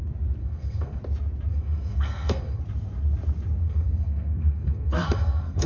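A steady low rumble throughout, with a few faint metallic clicks of a wrench working a stuck bolt under a car, and a brief voice sound near the end.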